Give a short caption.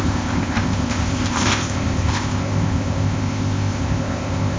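Komatsu PC200 hydraulic excavator's diesel engine running steadily, with a thin whine coming and going, while the bucket tears into a wooden house.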